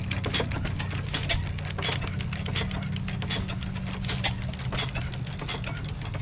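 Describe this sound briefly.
A Springfield 2 hp hit-and-miss gas engine with fuel injection and an overhead camshaft, built around 1904, running.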